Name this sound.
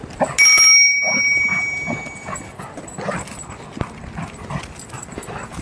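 dog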